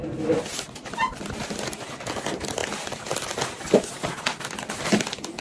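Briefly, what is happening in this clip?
Thin plastic cotton candy bag crinkling and rustling irregularly as it is handled and pulled at.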